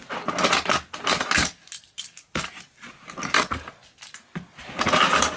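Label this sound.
handling clatter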